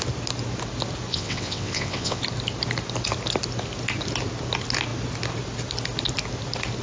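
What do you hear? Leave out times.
Siamese cat eating soft wet cat food from a spoon: faint, irregular small smacking and licking clicks of chewing, with a few louder ones.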